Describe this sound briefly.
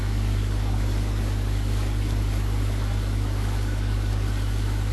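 The water taxi's engine running steadily as the boat cruises, a loud low drone.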